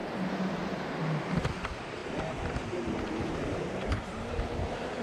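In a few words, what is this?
surf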